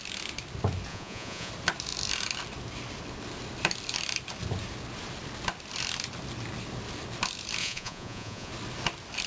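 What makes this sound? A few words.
ratchet wrench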